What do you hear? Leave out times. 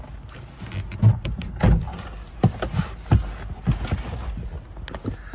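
Scattered knocks, clicks and rustles of someone moving about in a car's driver's seat.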